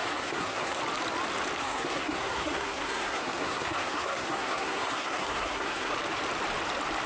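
Small stream of water running and trickling over shore stones, a steady, even rushing.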